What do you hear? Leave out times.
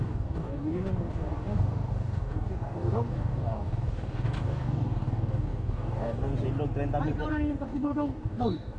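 A motorcycle engine running steadily while the bike travels, a continuous low rumble.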